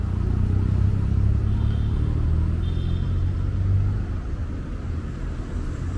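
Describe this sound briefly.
City street traffic: engines running and vehicles passing.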